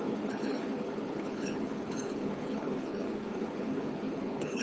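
A metal fork clinking and scraping against a dinner plate as food is picked up: about five light, short clinks, the last near the end. A steady background hum runs underneath.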